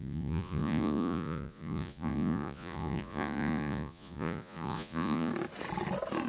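Big cats growling and snarling: a pride of lions mobbing a cornered leopard, with rough, low growls coming in quick succession, about two a second.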